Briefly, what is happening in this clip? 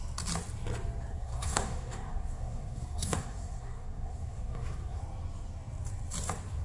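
Kitchen knife slicing through an onion and knocking on a plastic cutting board.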